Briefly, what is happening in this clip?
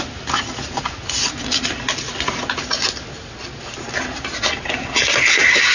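Hands handling banknotes and a clear plastic zip pocket in a ring-binder wallet: soft rustling of plastic and notes with small clicks and ticks.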